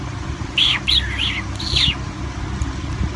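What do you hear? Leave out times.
Sleeping infant macaque squeaking and chirping in its sleep.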